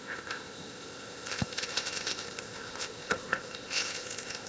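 Half a lime being worked on a plastic hand citrus juicer: wet squishing and rubbing with a few sharp plastic clicks, the juice tipped into the blender jar near the end.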